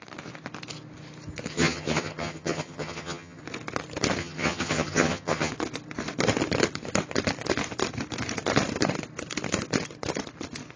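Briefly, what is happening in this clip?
Gum packaging of foil and plastic being crinkled and handled in close-up, in dense, irregular crackles.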